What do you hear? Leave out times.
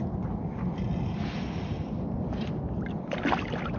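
Steady low rumble of wind and flowing river water on the camera microphone.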